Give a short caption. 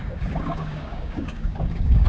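Water slapping and lapping against the hull of a small boat, with scattered small knocks and a low wind rumble on the microphone.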